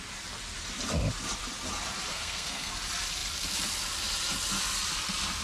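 Chicken curry sizzling in a hot pan, a steady hiss that grows gradually louder, with a single dull knock about half a second in.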